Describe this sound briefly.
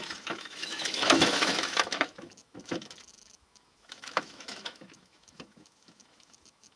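The plastic cabinet of a shot-up old television being turned over by hand, loose broken parts inside rattling and clattering.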